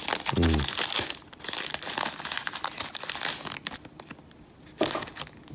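Foil Yu-Gi-Oh! Magic Ruler booster pack wrapper crinkling and rustling in the hands as it is opened, with a short noisy burst about five seconds in.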